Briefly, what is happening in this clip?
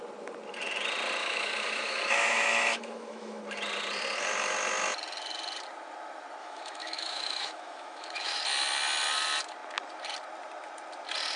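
Domestic electric sewing machine stitching puffer fabric to quilt batting.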